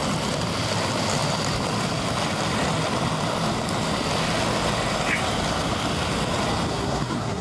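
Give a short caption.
Inline skate wheels rolling over asphalt, a steady rumble, with wind buffeting the microphone.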